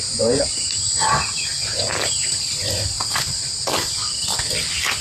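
Steady high-pitched chirring of insects, with faint distant voices and a few soft clicks.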